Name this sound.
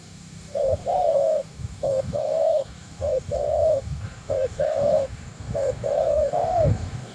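dove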